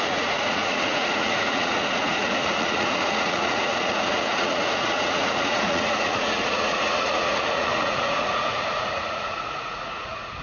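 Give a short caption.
Freight train of limestone hopper wagons, hauled by an EF510 electric locomotive, running through without stopping.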